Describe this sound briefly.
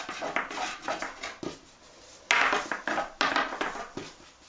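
Long thin wooden rolling pin (oklava) rolled back and forth over phyllo dough on a starch-dusted table: repeated rolling strokes, each a short run of knocks and rubbing, with brief pauses between.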